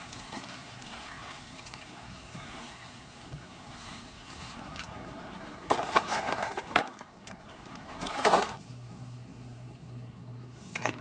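Webfoot octopus and onion stir-frying in red pepper sauce, sizzling steadily in a frying pan, with a spatula scraping and stirring the pan in two loud spells about midway. Near the end, a few short sharp clinks.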